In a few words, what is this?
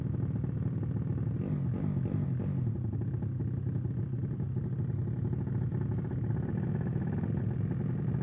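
motorcycle engine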